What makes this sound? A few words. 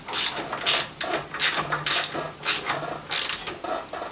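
ratchet wrench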